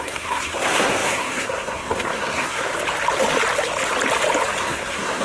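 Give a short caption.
Water sloshing and splashing as people wade and grope by hand through shallow, weedy water: a continuous wash of small, irregular splashes and drips.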